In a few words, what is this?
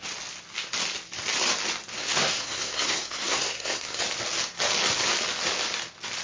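packaging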